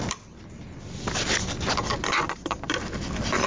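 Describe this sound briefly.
Rustling, clicking and scraping handling noises over a steady low room hum.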